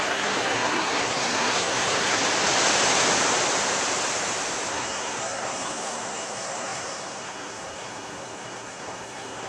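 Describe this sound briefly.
Ocean surf breaking and washing up the beach: a continuous rushing that swells and ebbs.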